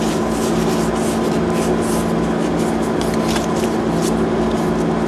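Pokémon trading cards sliding and rubbing against each other as a pack is flipped through by hand, a string of short, irregular brushing strokes. A steady low hum runs underneath.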